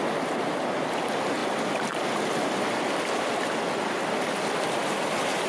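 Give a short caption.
Small sea waves lapping and washing over rocks at the water's edge: a steady wash of water.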